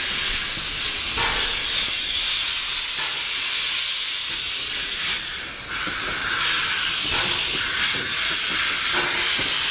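Small steam tank locomotive hissing steam as it moves slowly along the track, a loud steady hiss with some swells.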